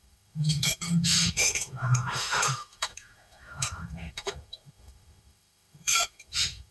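Metal tubes and joints of a shoe rack clicking and clattering as it is handled and fitted together: a cluster of knocks in the first few seconds, then a sharp click about six seconds in.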